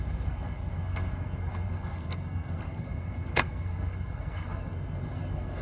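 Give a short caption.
Light metallic clicks from handling a semi-trailer's rear-door locking-bar handle.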